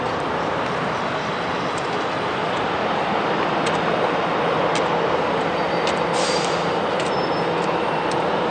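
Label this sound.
jet engine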